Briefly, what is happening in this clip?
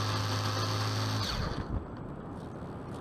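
Airflow rushing over a camera microphone strapped under a Piper Cub in flight.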